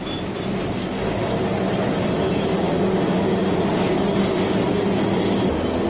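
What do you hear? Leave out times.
An old Kolkata electric tram running along street track, heard from inside the open-windowed car: a steady low hum under a continuous rumble, with the rattle and clack of the wheels and the loose wooden car body.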